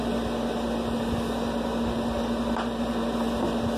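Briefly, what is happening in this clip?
A steady, even hum under constant room noise, with a few faint clicks.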